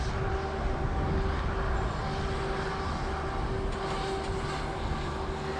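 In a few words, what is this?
machine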